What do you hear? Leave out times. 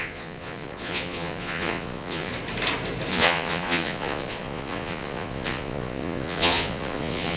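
Papers and envelopes being handled on a meeting table: rustling, shuffling and knocks, with low indistinct talk around the room.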